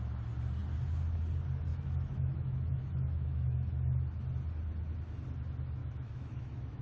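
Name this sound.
grader engine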